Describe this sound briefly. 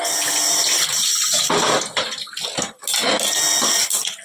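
Tap water running and splashing into a stainless steel kitchen sink as dishes are washed by hand, with a plastic container and a metal pan rinsed and scrubbed under the stream. Short knocks of utensils and dishes against the pan come now and then through the splashing.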